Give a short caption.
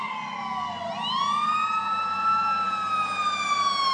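Ambulance siren on a slow wail.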